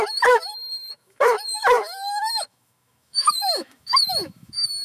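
Ridgeback dog barking and whining: four sharp barks in two quick pairs, then high whines that slide down in pitch. It is the agitated vocalising of a dog that won't calm down.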